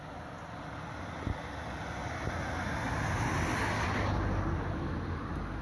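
A road vehicle approaching and passing: its tyre and road noise swells steadily to a peak about four seconds in, then the hiss fades and leaves a low rumble.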